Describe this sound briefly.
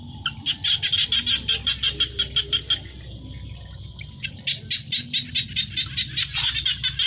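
Animal calls.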